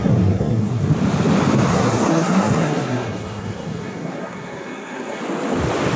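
Surf washing onto a beach, swelling about one and a half seconds in and again near the end, with wind buffeting the microphone as a low rumble.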